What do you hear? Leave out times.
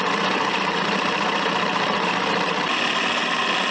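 Homemade scroll saw running: its DC motor whines steadily while the crank drives the blade up and down through a PVC sheet.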